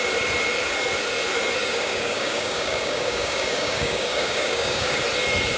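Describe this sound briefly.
Handheld hair dryer blowing steadily, a constant rush of air with a thin, high, steady whine over it.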